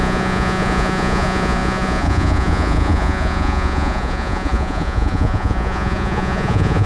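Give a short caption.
Ducati Monster 937's V-twin engine running at low road speed.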